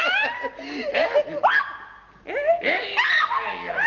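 A man and a woman laughing together in bursts, with a short lull about two seconds in.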